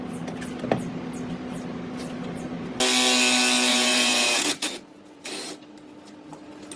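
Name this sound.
power tool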